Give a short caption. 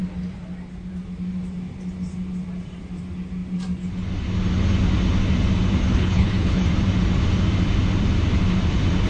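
Steady hum inside the cabin of a Boeing 777-200ER.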